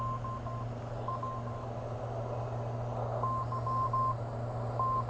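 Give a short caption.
Morse code (CW) from a pocket uSDX-clone HF transceiver: a single beeping tone keyed on and off in dots and dashes, in irregular groups, over a steady hiss of band noise and a low hum.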